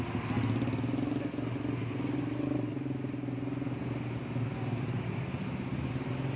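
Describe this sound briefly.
Slow traffic in a jam: motorcycle and car engines running together in a steady wash of engine noise.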